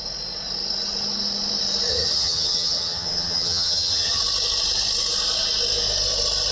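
Forestry tractor's diesel engine running low and steady as the tractor works through deep mud, under a steady high hiss.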